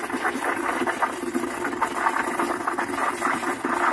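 Capresso espresso machine's steam wand frothing milk in a mug: a steady hiss and hum with a rapid, irregular crackle of steam breaking through the milk.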